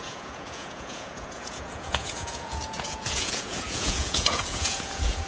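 Footsteps crunching and rustling through dry, frost-dusted leaf litter and grass on a forest floor, louder from about one and a half seconds in and loudest near the end.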